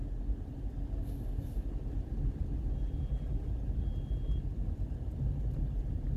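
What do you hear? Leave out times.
A car driving slowly on a rough dirt road, heard from inside the cabin: a steady low rumble of engine and tyres on sand and ruts.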